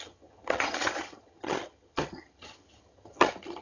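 Plastic tackle box full of fishing floats being handled and set down on a desk: a few scattered, faint rattles and knocks.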